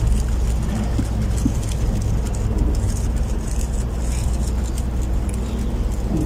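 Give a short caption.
Guinea pigs chewing fresh green grass: faint, continuous crunching and rustling of grass stems and wood-shavings bedding, over a low steady hum.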